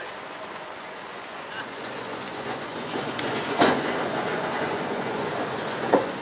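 A Helsinki Variotram low-floor tram rolling past close by, its rolling noise building as it nears. A thin steady high whine sounds through the loudest part, and two sharp clacks of the wheels on the rails come about three and a half and five and a half seconds in.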